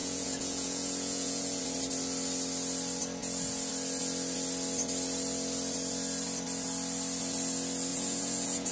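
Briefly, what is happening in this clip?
Gravity-feed paint spray gun hissing steadily as it sprays wood polish, with a steady low hum underneath.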